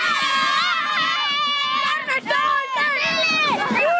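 A crowd of children shouting and cheering close by, many high voices overlapping at once, with a short dip in the din about halfway through.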